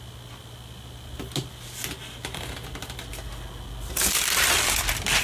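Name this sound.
plastic sheet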